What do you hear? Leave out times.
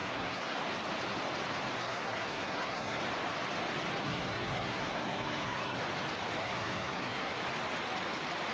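Heavy rain making a steady, even hiss.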